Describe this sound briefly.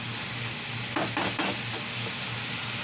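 Diced squash sizzling steadily in a frying pan as it is stirred.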